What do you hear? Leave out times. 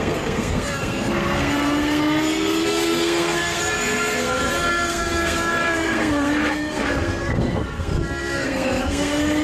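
Raptor 50 nitro RC helicopter in flight: its two-stroke glow engine with a tuned pipe and the rotor buzzing loudly, the pitch gliding up and down as the helicopter manoeuvres in idle-up.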